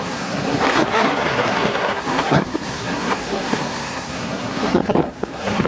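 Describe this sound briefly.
Wind blowing hard across the microphone over the rush of river water beside a moving jet boat, with the boat's engine humming steadily underneath.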